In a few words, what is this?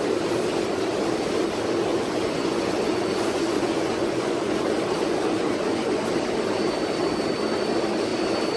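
subway train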